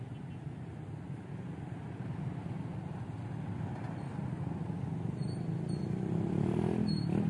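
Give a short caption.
Road traffic going by.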